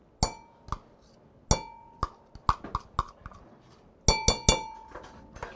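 A metal spoon and measuring cup clinking against the rim of a ceramic mixing bowl as ricotta cheese is knocked loose into it. The strikes come as separate taps, each ringing briefly, with a quick run of three near the end.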